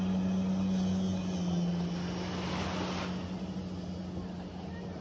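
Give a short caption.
Jet ski engine running at speed.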